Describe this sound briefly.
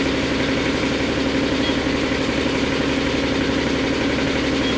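Steady mechanical hum with a strong low tone from a Mori Seiki SL-403CMC CNC lathe slowly turning its chuck on the C axis, with a shop air compressor running.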